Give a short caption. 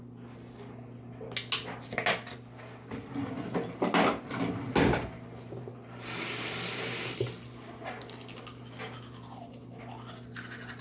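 Toothbrushing at a bathroom sink: a manual toothbrush scrubbing teeth, with clicks and knocks from the brush and toothpaste being handled.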